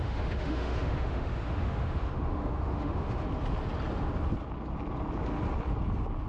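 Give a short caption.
Motorcycle engine running steadily while riding, with heavy wind noise on the microphone. A faint engine hum shifts a little in pitch now and then.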